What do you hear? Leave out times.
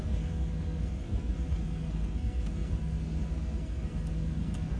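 Cabin noise inside a Boeing 737-700 taxiing after landing: a steady low rumble from the wheels and airframe, with the CFM56 jet engines running under it as a faint steady whine.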